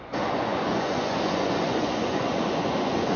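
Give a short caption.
Airbus A320 jet engines at takeoff power: a loud, steady jet noise through the takeoff roll and climb-out.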